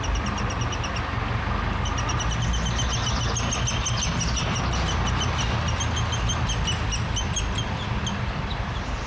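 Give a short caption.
Lesser spotted woodpeckers calling at the nest hole.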